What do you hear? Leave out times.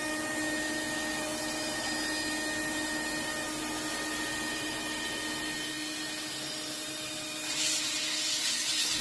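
Spindle of a home-built PrintNC CNC router running with a steady whine while a 6 mm two-flute cutter makes a roughing pass through 17 mm construction plywood.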